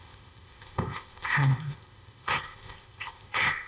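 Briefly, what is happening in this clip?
A fork knocking and scraping against a stainless steel bowl while a soft mascarpone and wild garlic mixture is stirred by hand.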